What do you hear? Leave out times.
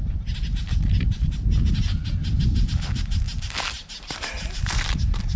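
Camera handling noise.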